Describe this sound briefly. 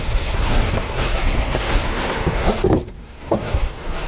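Packing being stripped from a new machine: plastic wrap crinkling and rustling and foam packing blocks being handled, a steady crackle with small knocks.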